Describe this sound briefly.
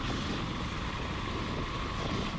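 Motorcycle riding at road speed: heavy wind rush over the microphone mixed with the steady running of a KTM Duke 200's single-cylinder engine.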